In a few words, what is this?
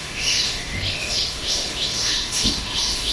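bird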